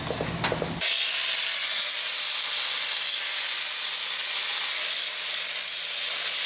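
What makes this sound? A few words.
angle grinder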